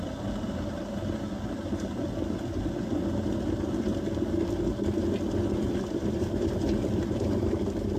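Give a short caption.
Kettle heating water toward the boil: a steady low rumbling hiss that grows slightly louder, with no whistle.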